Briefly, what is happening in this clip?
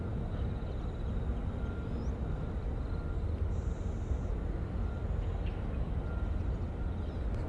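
Jet engines of a Qantas Airbus A380, Rolls-Royce Trent 900s, running at taxi thrust: a steady low rumble with a faint steady high whine.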